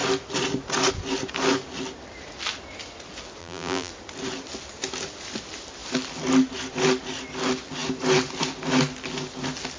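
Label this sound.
bucksaw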